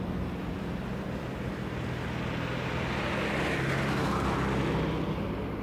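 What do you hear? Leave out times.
Traffic ambience: two vehicles pass by one after the other, each a rush of tyre and engine noise that swells and fades.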